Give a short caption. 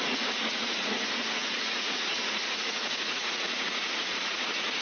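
Chain link mesh weaving machine running, a steady, even hiss-like machine noise with no distinct rhythm.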